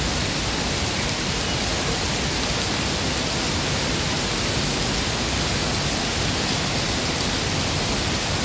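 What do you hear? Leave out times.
Heavy rain falling on wet paving, a steady even hiss.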